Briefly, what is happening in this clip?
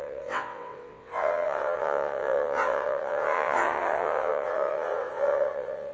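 Dogs barking and yipping.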